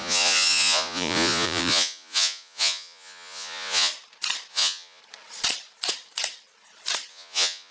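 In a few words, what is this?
power drill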